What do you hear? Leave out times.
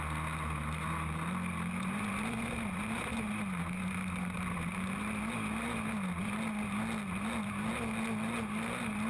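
Quad (ATV) engine running hard through soft sand, heard close from the machine itself.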